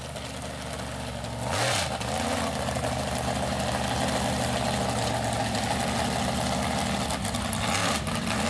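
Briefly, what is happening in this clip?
High-horsepower lifted mud truck engines running hard. The engine note holds fairly steady for a long stretch.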